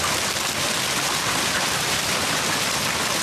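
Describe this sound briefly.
Hail and heavy rain pelting down in a steady, dense hiss.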